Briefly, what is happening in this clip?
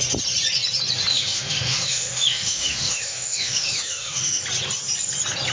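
A flock of Java sparrows chirping continuously, many short high calls overlapping into a dense chatter.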